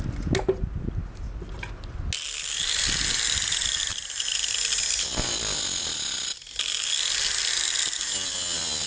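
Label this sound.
angle grinder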